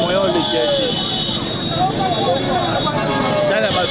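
Several people's voices shouting and calling over one another amid motorcycle traffic. A steady high tone sounds under them until about three seconds in.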